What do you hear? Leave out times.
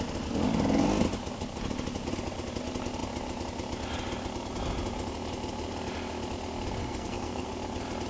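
A dirt bike idling steadily close by while another dirt bike ahead revs in short throttle blips, its rear wheel spinning and digging in deep mud.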